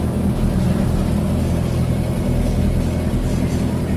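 Chevrolet Opala's engine running steadily at low revs, heard from inside the cabin as the car rolls slowly.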